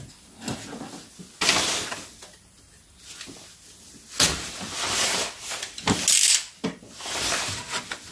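Handling noises as parts are fitted by hand: a few short bursts of rustling and scraping, with a sharp click a little past halfway.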